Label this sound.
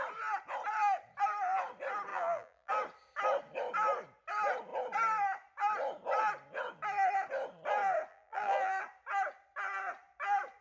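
dog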